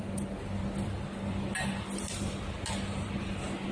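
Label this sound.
pipe bending machine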